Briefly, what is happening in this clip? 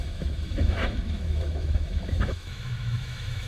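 Wind buffeting the microphone and water rushing and splashing against the bow of a sailing catamaran's hull as it cuts through choppy sea.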